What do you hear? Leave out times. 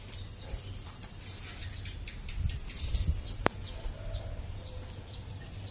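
Outdoor background sounds.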